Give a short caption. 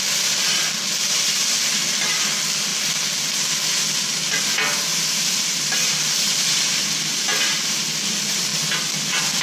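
Fried rice sizzling on a Blackstone steel flat-top griddle.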